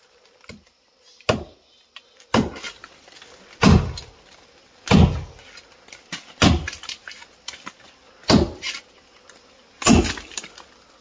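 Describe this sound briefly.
Machete chopping into a tree trunk.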